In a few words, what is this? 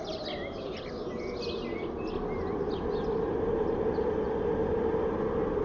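birds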